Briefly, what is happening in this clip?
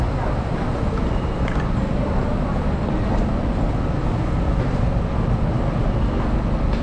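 Steady low rumble of a busy railway station's ambience, with a few faint clicks.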